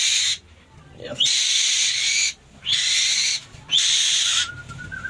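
A perched young bird of prey giving four loud, harsh, hissing screeches, each about half a second to a second long, as a falconry glove is brought up to it. A faint thin whistle follows near the end.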